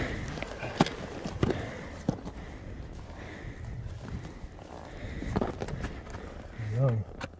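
Rustling and scattered sharp knocks from handling a mountain goat carcass and moving about on rocky tundra, over a steady noisy outdoor background. A short voice sound comes about seven seconds in.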